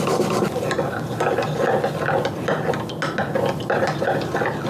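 A few rasping strokes of garlic on a stainless steel hand grater, then a metal spoon stirring teriyaki sauce in a glass measuring cup, clinking irregularly against the glass as the sugar is dissolved.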